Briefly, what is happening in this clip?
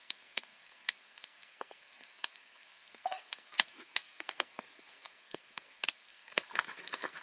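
Wood fire crackling, with irregular sharp pops and snaps throughout, mixed with close handling of a steel camp cup and plastic containers.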